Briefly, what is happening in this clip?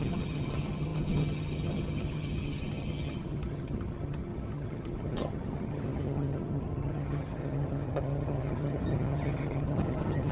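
Engine and road noise inside a car driving slowly, picked up by a dashcam microphone: a steady low rumble.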